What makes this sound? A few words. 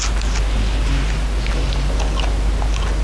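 nail polish bottle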